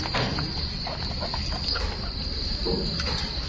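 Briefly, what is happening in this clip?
Steady high-pitched insect trilling that swells into pulsing stretches now and then, with scattered short clicks and crunches from macaques biting and gnawing grilled corn on the cob.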